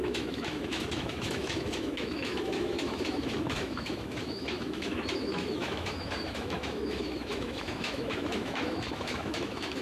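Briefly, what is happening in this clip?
Farmyard birds: a steady low cooing throughout.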